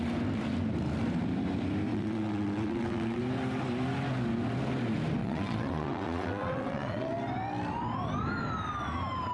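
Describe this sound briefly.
Demolition derby cars' engines revving hard and unevenly, their pitch wavering up and down.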